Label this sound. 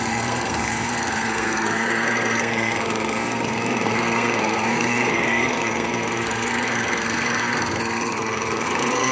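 nitro engine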